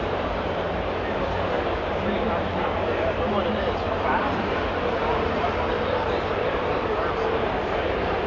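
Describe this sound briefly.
Crowd chatter: many indistinct voices talking at once in a large, busy exhibition hall, steady throughout with no single clear speaker.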